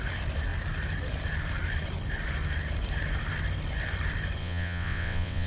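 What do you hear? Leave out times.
Fishing reel being cranked to retrieve line.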